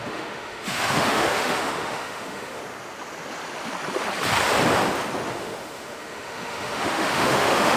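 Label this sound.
ocean waves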